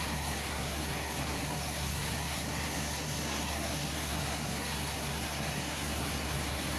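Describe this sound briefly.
Large sawmill band saw and its drive running steadily with a continuous mechanical hum.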